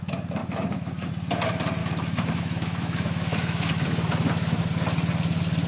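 Engine running steadily with a fast, even beat, over splashing and clattering as live fish flop and slide down a steel chute in running water. The splashing grows louder about one and a half seconds in.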